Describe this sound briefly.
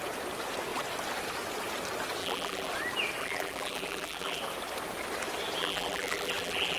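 Stream flowing with a steady rush of water.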